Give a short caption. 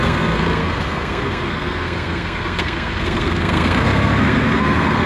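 Farm tractor engines running while pulling ploughs through the field, a steady low drone that swells louder a few times.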